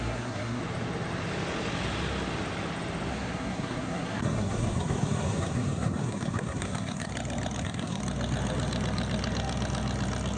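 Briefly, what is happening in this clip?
Hot rod and muscle car engines running at idle and driving past, with a heavy low rumble that changes abruptly a few times.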